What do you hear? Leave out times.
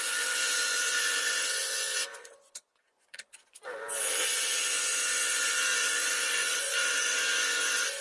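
Scroll saw running and cutting lengthwise through a wooden strip: a steady motor hum under the rasp of the reciprocating blade in the wood.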